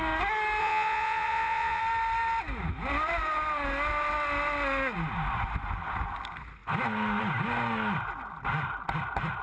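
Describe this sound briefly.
Pro Boat Voracity electric RC speedboat running flat out, its motor giving a high whine over the hiss of spray. The pitch drops and climbs again several times as the throttle is eased and reapplied.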